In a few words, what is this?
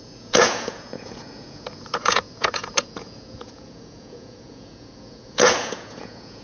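air rifle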